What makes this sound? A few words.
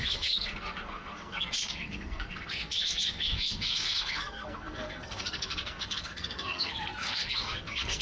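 budgie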